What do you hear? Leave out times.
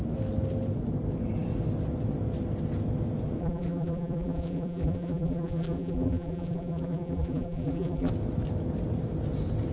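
Steady low rumble inside the cabin of an Airbus A350-900 airliner, with one constant humming tone over it and a few faint ticks.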